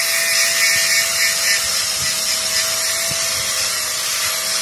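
Hand-held electric angle grinder running, a steady whine over a high hiss.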